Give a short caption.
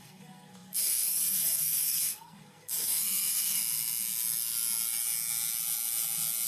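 Coil tattoo machine buzzing steadily as it needles ink into skin.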